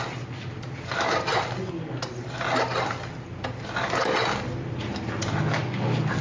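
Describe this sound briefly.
Lever-arm guillotine herb cutter slicing a dried Phellinus (nấm thượng hoàng) mushroom cap into thin strips.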